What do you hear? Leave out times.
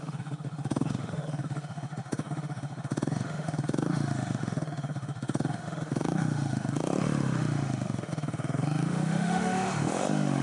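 Motorcycle with a chrome KOZI aftermarket exhaust, started after a few light clicks and knocks.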